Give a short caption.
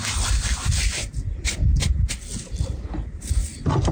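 Dried herbs rubbed and crumbled between two palms with a dry rasping over a bowl of minced meat.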